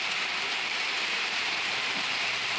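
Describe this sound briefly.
HO scale model freight train running on the layout, pulled by a Life-Like 0-4-0 steam switcher: a steady hissing rattle of the cars' wheels on the rails.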